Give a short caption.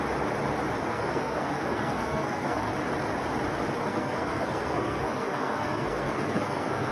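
Kadıoğlu 180ED walnut hulling machine running: green walnuts churning in its wet drum under a water spray make a steady rushing, sloshing noise.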